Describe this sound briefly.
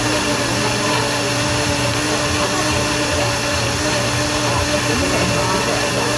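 Countertop blender motor running steadily at high speed, blending a pale green fruit smoothie, with a constant hum under the whir. Faint voices are mixed in.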